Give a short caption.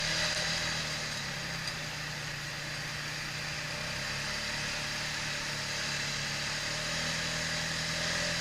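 Quad bike (ATV) engine running along a dirt trail, its pitch rising and falling with the throttle, over a steady rush of wind and trail noise.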